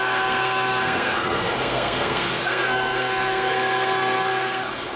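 CNC mill face-milling an aluminium block with a long stick-out end mill under flood coolant: a steady pitched cutting tone with several overtones over the hiss of coolant spray. The tone drops out for about a second and a half near the middle, then returns.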